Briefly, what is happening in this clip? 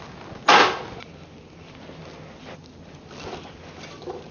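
Metal utensils knocking and scraping against a steel wok as fried chicken pieces are tipped into the sauce and moved around: scattered clinks.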